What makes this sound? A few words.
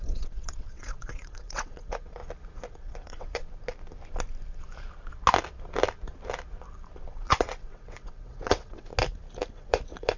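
chewing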